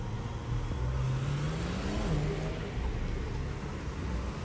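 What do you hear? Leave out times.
City street traffic: cars running by over a steady low rumble.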